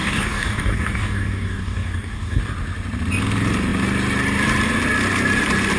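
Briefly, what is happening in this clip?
ATV engine running as the quad climbs a snowy trail.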